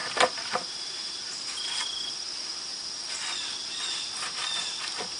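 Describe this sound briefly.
Wooden poles knocking and clacking as they are laid side by side into a raised log bed.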